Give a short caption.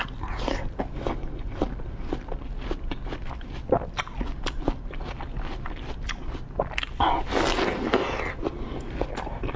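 Close-miked biting and chewing of juicy mini watermelon flesh: many short wet crunches and clicks.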